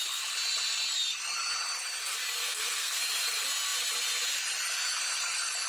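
Portable band saw in a stand cutting through steel drill pipe: a steady cutting sound with high whining tones that waver slightly.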